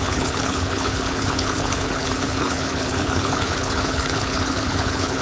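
Pot of fava bean stew simmering: faint, steady bubbling with small pops, over a steady low hum.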